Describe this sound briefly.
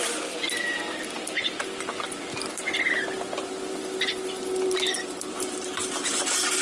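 Gloved hands handling loose steel nuts and washers on a transmission side cover: scattered light metallic clicks and rustling.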